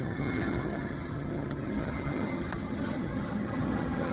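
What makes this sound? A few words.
airplane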